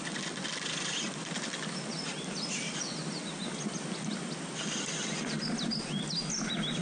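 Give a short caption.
A bird chirping in short, high calls over a low outdoor background hiss.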